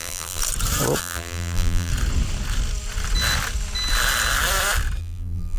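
Rustling and rubbing handling noise on a GoPro's microphone as it is pulled out of a pocket, with rumble in the microphone. It drops away about five seconds in, leaving a quieter stretch with a sharp click near the end.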